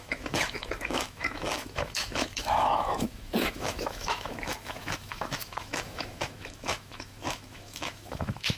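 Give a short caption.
A person chewing a mouthful of food close to the microphone, with rapid wet crunches and clicks.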